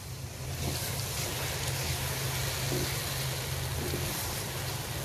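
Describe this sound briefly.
Onion-tomato masala sizzling in oil in a wok, a steady frying hiss, with cut okra tipped in and stirred with a spatula. A few sharp knocks of utensil on the pan.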